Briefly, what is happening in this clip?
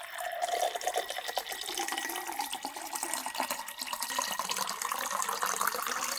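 Thick acrylic paint pouring and dripping off the edge of a tilted canvas onto the plastic-covered table: a continuous wet pouring and splattering sound.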